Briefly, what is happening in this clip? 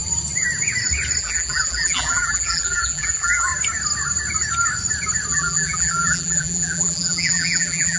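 A steady, high-pitched insect chorus of cicadas or crickets, over a low rumble with scattered clicks.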